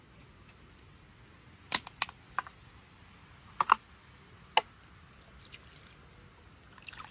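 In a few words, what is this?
clicks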